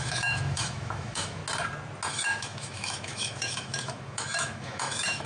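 A steel spoon stirring thick yogurt and spices in a glass bowl, clinking against the glass about three times a second. The clinks cut off suddenly near the end.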